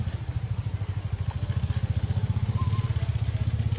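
A small engine idling, a low, rapid, even throb that holds steady.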